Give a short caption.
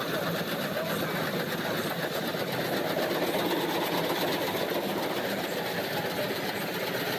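Tractor-based combine harvester on a John Deere 5075E running under load while it cuts paddy: steady diesel engine noise mixed with the clatter of the cutter bar, reel and threshing drum.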